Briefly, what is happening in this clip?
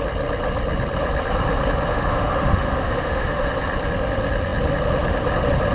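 Mountain bike rolling along a dirt fire road, heard through an action camera's housing: a steady rumble of wind and tyre noise, with a few faint ticks and knocks from the trail.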